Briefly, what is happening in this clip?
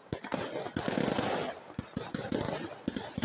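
Fireworks going off in rapid strings of sharp bangs and crackling.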